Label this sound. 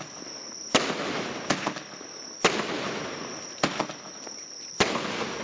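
firework cake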